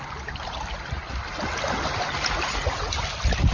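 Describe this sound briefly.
Small waves lapping and trickling against a stony shoreline.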